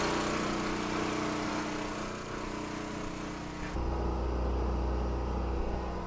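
An engine running steadily. About four seconds in, the sound changes suddenly to a deeper rumble and the high hiss drops away.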